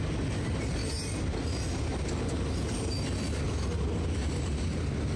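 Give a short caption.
Freight cars of a Norfolk Southern mixed manifest train rolling past at a grade crossing: a loud, steady rumble of steel wheels on the rails that is heaviest in the low end.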